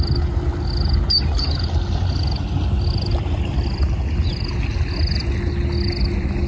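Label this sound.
insect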